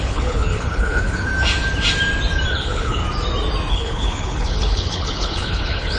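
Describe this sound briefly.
Emergency-vehicle siren sounding a slow wail. Each cycle rises, holds high.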